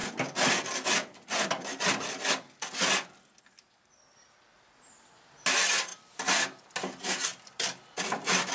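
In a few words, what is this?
grill scraper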